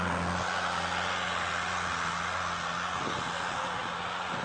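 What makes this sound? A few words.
tractor engine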